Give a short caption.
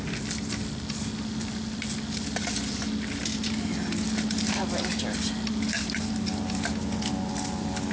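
Small campfire being knocked apart with sticks: scattered crackles and the knock and scrape of sticks on burning wood.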